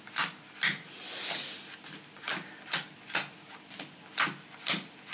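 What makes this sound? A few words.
playing cards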